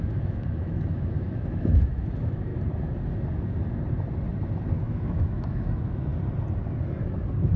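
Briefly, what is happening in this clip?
Steady road noise heard inside a car cruising at highway speed: a low rumble of tyres and engine.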